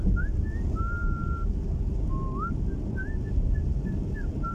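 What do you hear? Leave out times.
A person whistling a tune in short, wavering notes that slide up and down, heard inside a moving car over the steady low rumble of the engine and tyres on a wet road.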